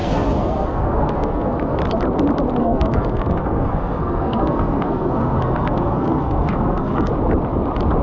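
Typhoon wind and rain: a loud, steady rumble of storm wind on the microphone, with many sharp ticks scattered through it.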